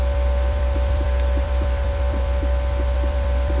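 Steady low electrical hum with a few fainter steady tones above it: the background hum of the recording setup, with no other event standing out.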